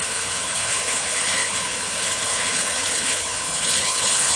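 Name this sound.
electric winch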